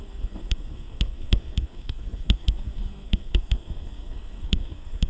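Stylus tip tapping and clicking on a drawing tablet during handwriting: about a dozen sharp, irregular clicks over a steady low hum.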